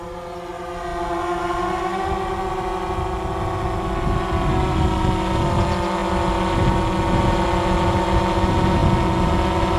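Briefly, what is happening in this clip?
GoPro Karma quadcopter's propellers whining as it flies in and hovers close.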